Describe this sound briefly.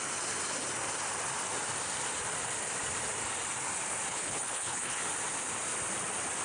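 Steady rushing and splashing of a small waterfall pouring down a rock face into a pool.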